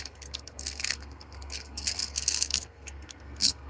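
Small plastic beads clicking and rattling against each other and a plastic compartment box in irregular bursts, loose beads spilled from a box opened upside down.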